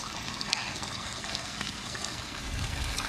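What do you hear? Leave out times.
Swimming-pool water splashing and trickling around a toddler swimming, with small splashes throughout.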